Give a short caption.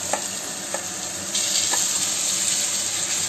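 Onion rings sizzling in a hot stainless steel frying pan as potato slices are scraped in from a bowl and stirred with a slotted spatula, with a few light knocks of the spatula on the pan.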